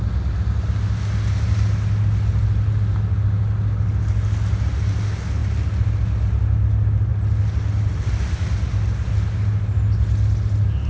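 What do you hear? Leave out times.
Small waves lapping on a pebble beach under a steady low rumble.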